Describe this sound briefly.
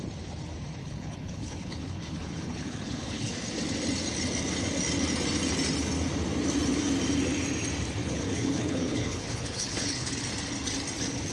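Tram running on its rails along a snowy street among car traffic.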